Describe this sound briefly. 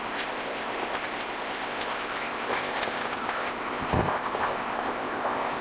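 Steady hiss of outdoor background noise, dotted with faint small ticks.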